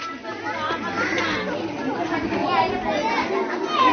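Background chatter of a crowd of women and children: many voices talking and calling at once, overlapping at an even level with no single voice standing out.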